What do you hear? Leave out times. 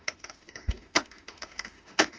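Motorized bicycle's chain drive and engine kit making rapid, irregular clicking and clanking.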